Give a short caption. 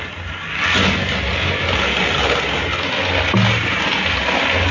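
Small battery-powered toy car running around a flexible plastic track.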